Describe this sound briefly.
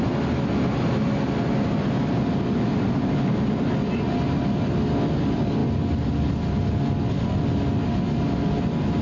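Flight-deck noise of an Airbus A340 at takeoff power as it lifts off and climbs out: a loud, steady rush of airflow and engine noise from its four CFM56 turbofans.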